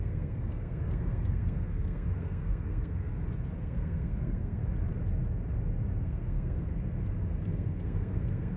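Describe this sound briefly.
Car driving on a sealed road, heard from inside the cabin: a steady low rumble of engine and tyre noise.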